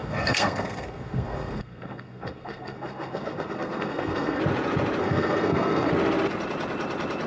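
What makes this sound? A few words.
embroidery machine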